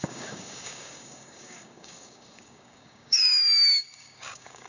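A small ground firework on pavement gives a sharp pop, then fizzes with a hiss that fades over a few seconds. About three seconds in, a loud, shrill, slightly falling whistle cuts in for under a second and stops abruptly.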